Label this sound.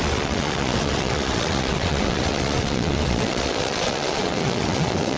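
ocean waves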